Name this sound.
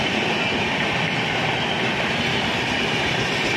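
train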